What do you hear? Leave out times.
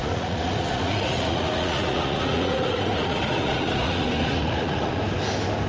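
Hanoi Metro Line 2A train running at an elevated station: a steady rumble.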